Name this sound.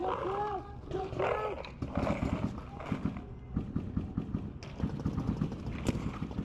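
paintball marker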